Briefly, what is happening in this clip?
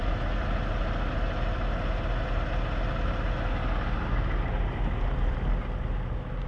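Heavy diesel engines of loaded logging trucks idling steadily.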